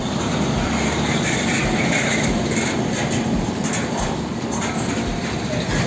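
Diesel container truck pulling a loaded semi-trailer past: a steady rumble of engine and tyres, with a low thump repeating about every two-thirds of a second.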